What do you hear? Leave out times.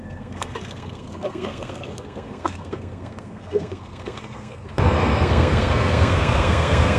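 Small splashes and scattered clicks at the water's edge as a hooked pink salmon is worked in close to the rocks.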